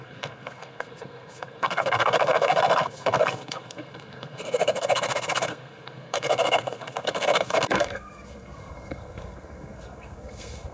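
A hacksaw blade, worked by hand, sawing through a thin plastic pen barrel. There are three short bouts of rapid rasping strokes, and the last one ends about seven and a half seconds in with a sharp crack as the cut piece comes free.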